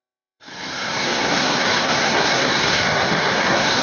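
Historic Carris electric tram running along the street, its motor and wheels on the rails making a steady noise, mixed with street ambience. The sound fades in about half a second in.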